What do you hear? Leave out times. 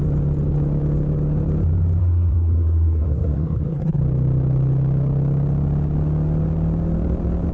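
Yamaha MT-07's parallel-twin engine running under way, its note rising and dropping back several times as the throttle and gears change.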